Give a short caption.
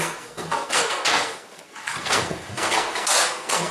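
Folding chairs being picked up, carried and set down on a hard floor, with irregular knocks, scrapes and clatters amid shuffling feet.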